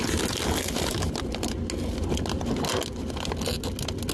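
Irregular crinkling and crackling of plastic snack bags being handled in a vending machine's spiral rows.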